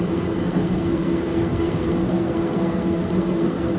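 London Overground Class 378 electric train pulling slowly into the platform, giving a steady low electric hum over an even rumble.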